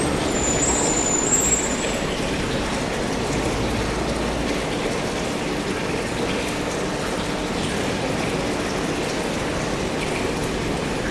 zürich 1 - helmhaus, am brunnen
helmhaus, am brunnen